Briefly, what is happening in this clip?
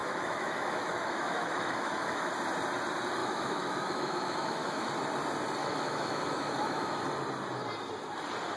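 Fire engine's diesel engine running at low speed as the truck pulls slowly into the station bay, over a steady hiss of rain.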